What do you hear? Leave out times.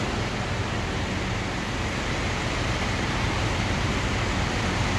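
Diesel engines of mobile cranes, an ACE pick-and-carry crane nearest, running steadily while they hold and tilt a large steel silo.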